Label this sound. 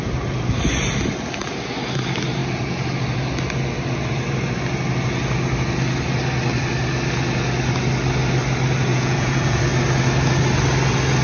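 pickup truck engine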